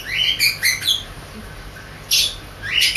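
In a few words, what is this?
animal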